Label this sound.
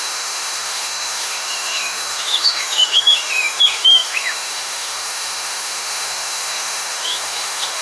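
bird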